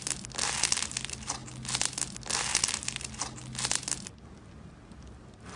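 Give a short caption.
Slime being handled: a blue honeycomb-textured slime is stretched and pressed between the fingers, crackling in repeated bursts.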